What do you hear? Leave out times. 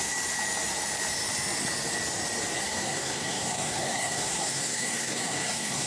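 Märklin H0 model trains running on metal M-track.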